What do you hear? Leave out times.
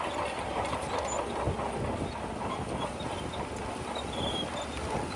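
Shantui crawler bulldozer's diesel engine working under load, its low drone swelling and easing, with steel tracks and pushed stone giving a steady clatter of clanks and rattles.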